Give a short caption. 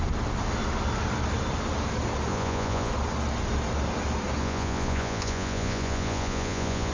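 Steady low outdoor background rumble.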